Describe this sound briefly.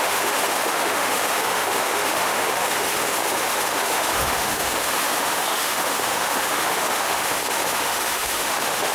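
Heavy rain pouring onto a paved road: a steady, dense hiss.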